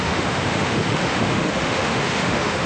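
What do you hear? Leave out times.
Steady wind buffeting the microphone over the rush of water around a moving boat.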